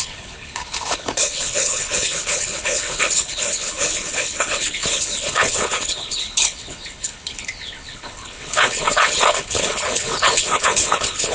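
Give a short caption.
Hand-held grinding stone rubbed back and forth on a flat stone slab (sil-nora), grinding cumin seeds into chilli paste.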